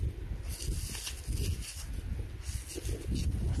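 Wind rumbling on the microphone, uneven and gusty, with a few faint rustling and handling clicks.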